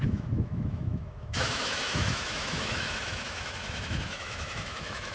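Portable liquid oxygen unit venting liquid oxygen: a loud, steady hiss that starts suddenly about one and a half seconds in, as the liquid sprays out and boils off into vapour.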